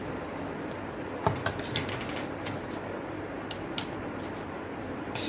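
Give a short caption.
Irregular small clicks and taps of plastic and metal parts being handled and worked with a small screwdriver while a portable CD player is taken apart, over a steady background hiss.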